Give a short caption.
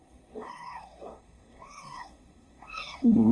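One-week-old kittens mewing.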